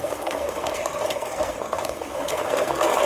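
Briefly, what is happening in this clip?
Homemade steam-driven piston engine and its belt-driven pulley rig running with a rapid mechanical chatter.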